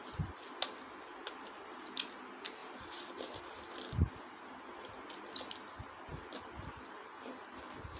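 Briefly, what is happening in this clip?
Close-up eating of stir-fried instant noodles: wet, sticky chewing clicks scattered throughout.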